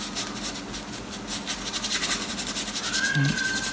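Paintbrush scrubbing and dabbing thick acrylic paint onto canvas in quick, scratchy strokes that stop about two-thirds of the way through. Near the end come a brief low voice-like sound, the loudest moment, and a faint thin tone held for about a second.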